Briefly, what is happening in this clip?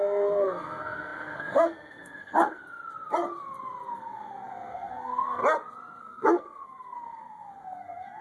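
A Chinook dog howling along with fire truck sirens.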